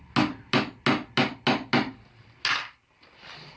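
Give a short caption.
Hand hammer striking a red-hot steel router plane blade clamped in a vise, bending it over into the cutter's right angle. A few uneven ringing blows come first.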